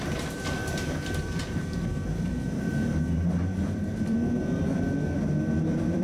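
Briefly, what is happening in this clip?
Inside a Lidingöbanan A30B tram: a steady electric hum with a high whine, patches of hiss and a few rattles.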